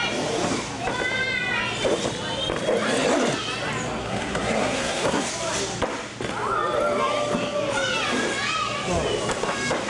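Crowd of spectators, many of them children, chattering and calling out in a large hall, with one sharp knock about five and a half seconds in.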